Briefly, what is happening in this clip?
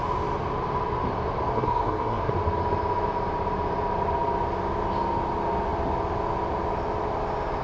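Interior running sound of a Kintetsu 1000 series electric train slowing for a station stop: wheel and rail rumble under a steady whine that slowly falls in pitch as the train loses speed.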